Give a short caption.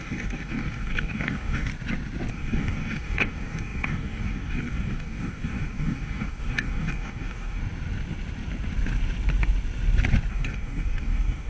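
Road bike rolling along a tarmac path: steady wind buffeting on the microphone and tyre hiss, broken by scattered sharp clicks and knocks over the bumps.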